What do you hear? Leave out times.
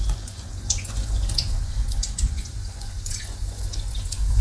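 Batter-coated yam slice frying in hot oil in a wok: a faint sizzle with scattered crackles and pops.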